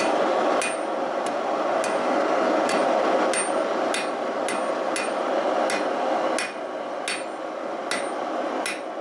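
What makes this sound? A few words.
blacksmith hammer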